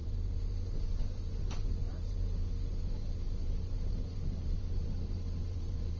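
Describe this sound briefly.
City bus engine and drivetrain running steadily, heard from inside the passenger cabin as a loud low drone with a steady hum.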